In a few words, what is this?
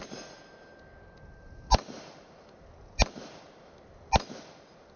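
handgun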